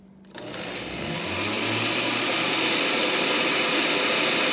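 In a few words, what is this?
blender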